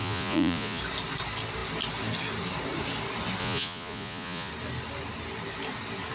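Chewing crisp unripe mango, with scattered sharp crunches and wet mouth clicks; the loudest click comes a little under four seconds in.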